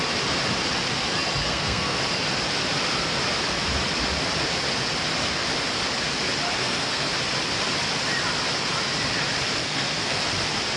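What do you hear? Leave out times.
Steady rush of water pouring down water slides and into their run-out troughs, with a few faint distant voices.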